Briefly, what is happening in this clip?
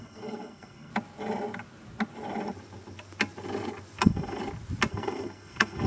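Irregular light clicks and a few dull knocks as a drill press's keyed chuck is turned slowly by hand against a dial indicator probe, with the motor off.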